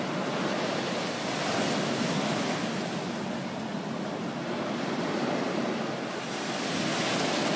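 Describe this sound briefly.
Ocean surf.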